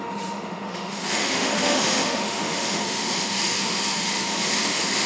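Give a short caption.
Industrial machinery running with a steady hum and a thin steady tone.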